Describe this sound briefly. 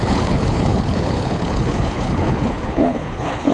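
KTM 250SX two-stroke motocross bike racing, its single-cylinder engine revving up and down in quick rising and falling surges as the throttle is opened and closed, over wind rushing past the helmet-mounted camera.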